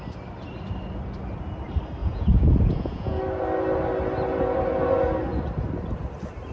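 Horn of a distant, approaching CSX ES44AH locomotive: one long blast of several tones together, starting about halfway through and held for about two and a half seconds. A low thump a little before the horn.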